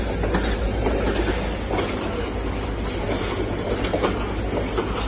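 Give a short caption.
Diesel-hauled passenger train rolling into a station.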